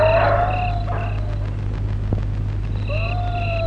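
Night-time ambience on a film soundtrack: short high chirps repeating in regular pulses over a low steady hum. Twice an animal gives a long drawn-out call that rises briefly and then slowly falls.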